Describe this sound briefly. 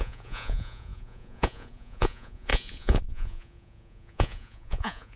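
Irregular thumps and slaps from bouncing on a trampoline mat and hitting a large inflatable rubber ball back and forth.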